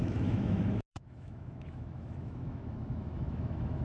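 Engine and road noise inside a truck's cab while driving at highway speed, steady with a low hum. It cuts out for an instant about a second in, then comes back quieter and slowly builds.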